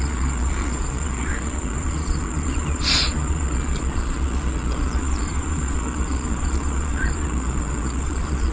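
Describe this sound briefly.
Insects chirring in one steady, high continuous tone.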